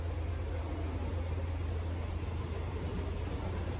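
Mumbai suburban local train running, heard from inside the carriage: a loud, steady low rumble with a rushing noise over it.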